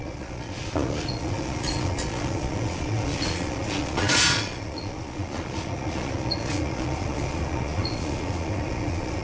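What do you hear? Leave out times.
Steady rumble of a working bakery around a gas-fired clay tandoor, with a few sharp knocks and clatters of handling.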